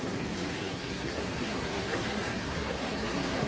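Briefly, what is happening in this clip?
Union Pacific grain train's covered hopper cars rolling past at close range: a steady rumble and clatter of steel wheels on the rails.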